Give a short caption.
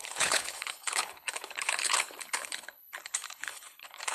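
Irregular plastic clicks and knocks from handling a Buzz Lightyear action figure, its chest buttons pressed and its parts moved.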